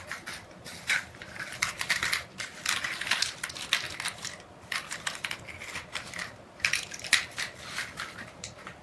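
Paper party horn with a green foil fringe being bitten and batted by a kitten: dense, irregular crinkling and crackling of foil and paper.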